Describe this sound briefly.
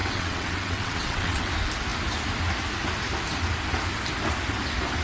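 Heavy rain falling steadily: a dense, even hiss with a low rumble underneath and scattered sharp drop ticks close by.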